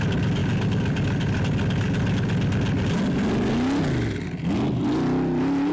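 Cobra 427 SC's V8 running loud and steady, then accelerating from about halfway through, its exhaust note rising in pitch twice with a short drop between.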